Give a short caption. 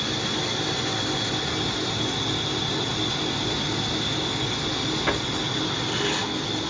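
Band saw running steadily, with a constant high whine over the motor and blade noise.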